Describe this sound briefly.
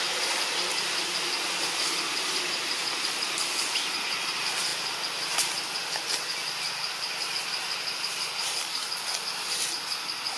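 Insects trilling steadily, a high, evenly pulsing chirr over a background hiss, with a few faint clicks scattered through.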